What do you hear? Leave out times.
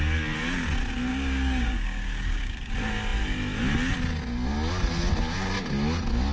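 A vehicle engine running under load and revving up and down again and again.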